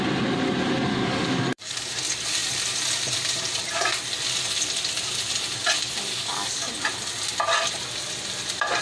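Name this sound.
frying food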